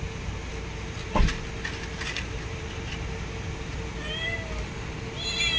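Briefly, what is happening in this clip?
A domestic cat meowing.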